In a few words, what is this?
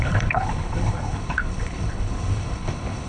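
water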